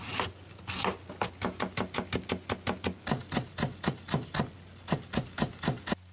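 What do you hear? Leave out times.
Kitchen knife mincing garlic and ginger on a cutting board.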